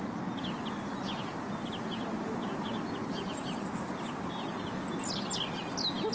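Small birds chirping in the background: many short, quick, falling chirps over faint steady background noise.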